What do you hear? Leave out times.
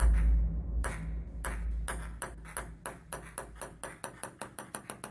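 A table tennis ball bouncing on a hard surface, its clicks coming faster and faster as it settles.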